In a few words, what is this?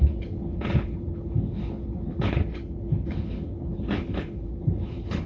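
exercise breathing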